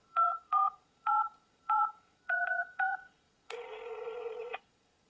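Phone keypad touch tones: about seven short dual-tone beeps as a number is dialed, followed near the middle by one steady tone lasting about a second.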